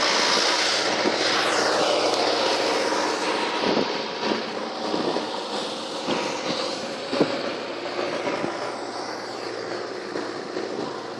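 Heavy diesel machinery running with a steady hum. A high whine falls in pitch a second or two in, and scattered knocks and clicks come from about four seconds on as the sound eases slightly.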